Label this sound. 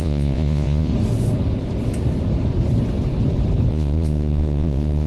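car interior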